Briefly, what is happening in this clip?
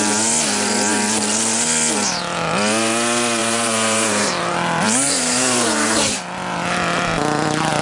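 Small petrol engine of a mower or line trimmer running hard while cutting overgrown grass.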